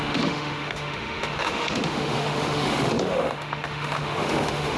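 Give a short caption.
Skateboard being ridden at a concrete skatepark during frontside noseslide attempts: wheels rolling, sharp clacks of the board popping and landing about a dozen times, and longer scraping stretches as the deck slides. A steady low machine hum runs underneath throughout.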